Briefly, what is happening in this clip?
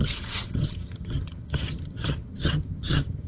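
Black stray cat purring loudly and steadily while it is stroked, close up, with frequent rustles and clicks close by.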